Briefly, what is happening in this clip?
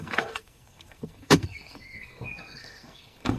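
Clicks and clunks from a car's door and lock as a spare key is tried on it.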